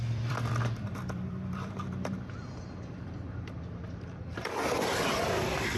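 Skateboard on a concrete skatepark bank: a few light clicks of the board at first, then a sharp clack about two-thirds of the way in as it drops down the bank, followed by the wheels rolling steadily over concrete. A low steady hum lies under the first part.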